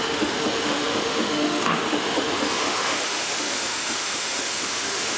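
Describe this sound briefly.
TOS OH4 gear shaper running, a steady mechanical hum and hiss from its drive.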